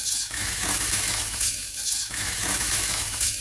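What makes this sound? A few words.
foil paper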